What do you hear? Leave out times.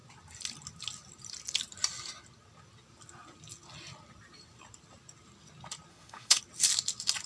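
A hand squishing rice and dal together on a steel plate, wet and sticky.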